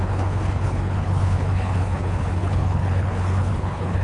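Steady low rumble of outdoor background noise, with no clear single event standing out.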